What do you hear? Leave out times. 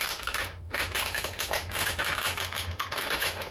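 Rapid, irregular clicks and crinkles from a plastic screen film and packaging being handled.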